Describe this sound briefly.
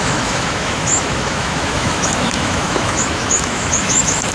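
Sea waves washing and breaking over shoreline rocks, a steady wash that eases slightly.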